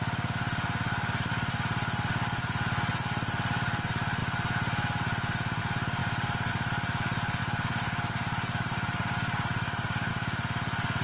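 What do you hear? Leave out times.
Small engine of a stand-on compact loader idling steadily.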